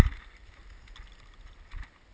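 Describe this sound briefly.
Shotgun blasts fired at close range.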